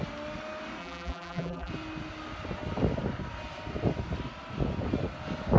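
Tigercat tracked harvester's diesel engine and hydraulics running with a steady drone while the machine works its felling head. Several short gusts of wind buffet the microphone.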